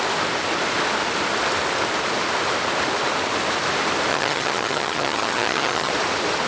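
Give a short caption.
Loud, steady rush of a rocky creek pouring over a small cascade into a pool, with white water churning over the boulders.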